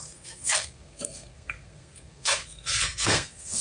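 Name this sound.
putty knife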